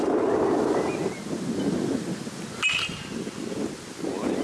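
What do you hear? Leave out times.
Metal baseball bat striking pitched balls in batting practice.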